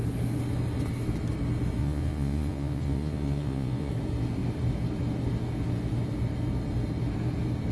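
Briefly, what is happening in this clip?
A steady low machine hum with a rumble beneath it, unchanging throughout.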